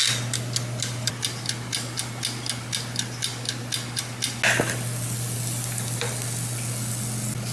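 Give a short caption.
An electric sandwich maker's dial being turned by hand: a short scrape.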